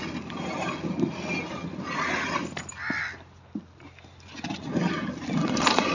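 Buffalo being hand-milked into a stainless steel bucket: streams of milk hissing against the bottom of the near-empty pail, with a pause of about a second just past the middle.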